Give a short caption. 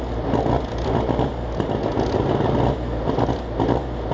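Loud engine of a truck or tractor pulling vehicle running steadily with a rapid pulsing beat.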